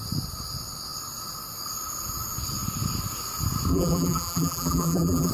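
Wind buffeting the microphone in irregular low gusts that pick up about three and a half seconds in, over a steady high-pitched ringing in several tones.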